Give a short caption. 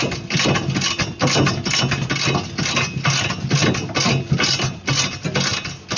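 Ratchet wrench clicking as the nut is run down on a replacement snowblower auger shear bolt.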